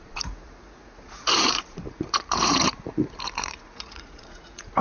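A person drinking a soju-and-lemonade highball on ice from a glass: two loud gulping swallows with small clicks of ice and glass between them, then a short vocal exhale near the end.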